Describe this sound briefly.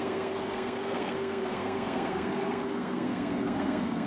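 A pack of dirt-track race trucks running laps together, their engines making a loud, continuous drone whose pitch rises and falls gently as they go around the oval.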